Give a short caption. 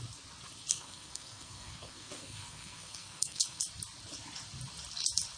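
Hot oil sizzling steadily around boiled baby potatoes deep-frying in a metal pan.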